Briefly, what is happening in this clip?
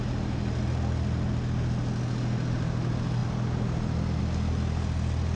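Midtown street traffic noise: a steady low engine hum with a constant wash of road noise.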